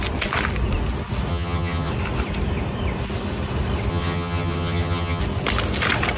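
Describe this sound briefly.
A knife scraping and carving into a set plaster casting block.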